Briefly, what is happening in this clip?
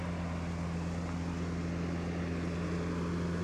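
A steady low machine hum, even in pitch and level throughout.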